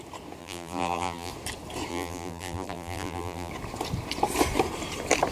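Several people eating at close range: chewing, with many small clicks and taps of metal chopsticks and spoons against steel bowls scattered throughout.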